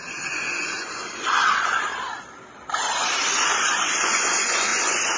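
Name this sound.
RC car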